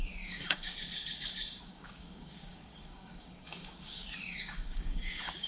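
Rainforest birds calling with quick, falling whistled notes, in one cluster near the start and another in the second half, over a steady high insect drone. A single sharp click about three-quarters of a second in.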